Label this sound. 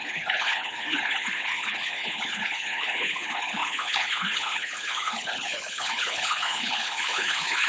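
stream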